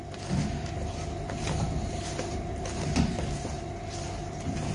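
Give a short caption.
Steady low machine hum with a constant mid-pitched tone. Over it, soft irregular scrapes and taps from a spatula folding genoise sponge batter in a stainless steel bowl.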